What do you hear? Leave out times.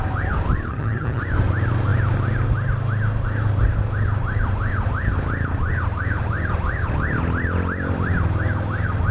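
Emergency sirens from an ambulance and its SAMU motorcycle escort coming up from behind. One siren runs a fast yelp the whole time.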